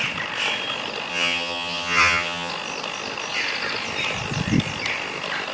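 Birds chirping and calling: a steady string of short chirps and quick falling calls, the loudest a little over one and a half seconds in.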